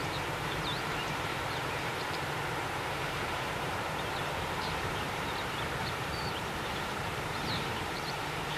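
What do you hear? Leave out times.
Steady outdoor ambience dominated by a low, even engine drone, with faint short bird chirps scattered over it.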